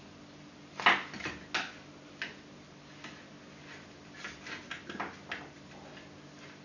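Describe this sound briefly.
Small hand tool prying and scraping at a metal RF shield can soldered on a router's circuit board: scattered sharp metallic clicks and scrapes.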